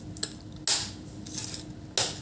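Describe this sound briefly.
Small sharp plastic clicks and snaps of a pry tool working the ribbon-cable connector latches and case clips of an HP ProBook laptop.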